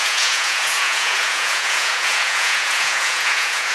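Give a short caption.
Audience applauding.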